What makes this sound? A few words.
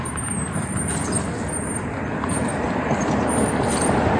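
hoverboard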